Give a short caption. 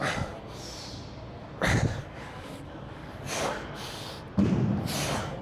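A man's forceful breaths, exhaling hard through nose and mouth with each repetition of a one-arm dumbbell shoulder rotation.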